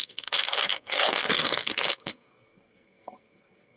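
A Topps football card pack's wrapper being torn open and crinkled in the hands, a dense crackle in two spells that stops a little over two seconds in.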